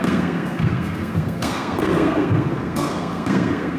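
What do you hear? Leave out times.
A squash ball being hit again and again in solo practice.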